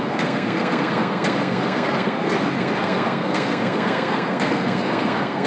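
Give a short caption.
800-ton blanking press running a slap die at 56 strokes per minute.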